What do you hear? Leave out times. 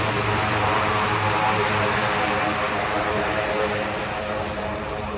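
Pilatus PC-6 Turbo Porter's turboprop engine and propeller running steadily as the plane taxis past, a hum of several steady tones.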